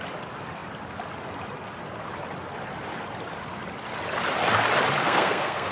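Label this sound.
ocean surf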